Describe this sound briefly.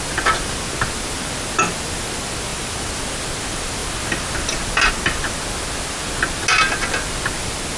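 Bench-mounted lever shear biting through sheet metal, stroke by stroke.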